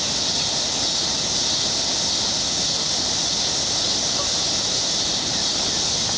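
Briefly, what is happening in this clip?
A steady, high-pitched chorus of insects trilling, with a fine, even pulsing that does not let up.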